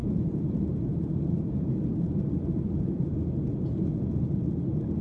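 Steady low cabin noise of a Boeing 737-900 climbing out after takeoff: its CFM56-7B jet engines and the rush of air, heard from a window seat inside the cabin.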